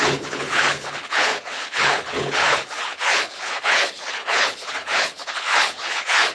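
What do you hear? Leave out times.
Stiff push brush scrubbing a wet, soapy rug in quick back-and-forth strokes, a scratchy rubbing.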